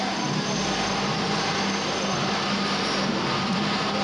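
Fiber laser marking machine running while it marks a metal brake disc, giving a steady hiss with a low hum underneath.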